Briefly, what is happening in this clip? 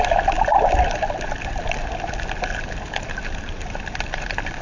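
Muffled underwater water noise from a swimming snorkeler.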